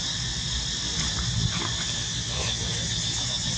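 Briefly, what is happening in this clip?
Steady chorus of insects trilling, with a few low rumbles over it.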